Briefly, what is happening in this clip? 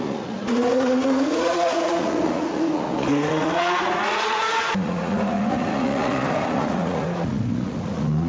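Supercar engines, among them a Bugatti EB110 and a Lamborghini Aventador, both V12s, revving and accelerating away one after another in short clips cut together, the pitch climbing with each rev and falling back.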